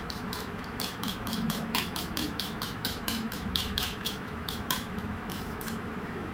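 Hand-held spring whisk beating a foamy egg batter in a metal bowl. It makes rapid, faint rhythmic clicks, about five a second, that thin out near the end.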